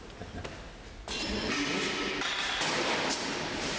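Knocks and glass clinks from a hand lever corker pressing corks into glass wine bottles, starting suddenly about a second in.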